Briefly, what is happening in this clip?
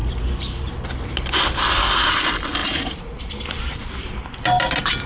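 Cutlery and cookware scraping and clinking against a steel camping pan and plate as food is served.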